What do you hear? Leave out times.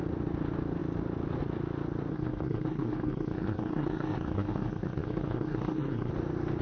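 Motorcycle engine running at a steady cruise while riding.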